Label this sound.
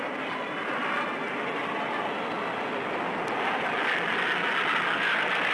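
jet aircraft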